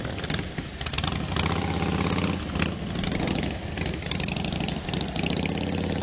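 Motorcycle engines running steadily at low speed in traffic: the rider's own Keeway V250 V-twin mixed with the Harley-Davidson V-twins just ahead.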